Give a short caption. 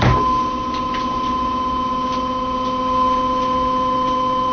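Anycubic Wash and Cure station's turntable motor running during a UV cure, giving a steady high-pitched hum.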